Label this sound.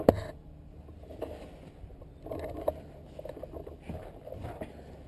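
paintball marker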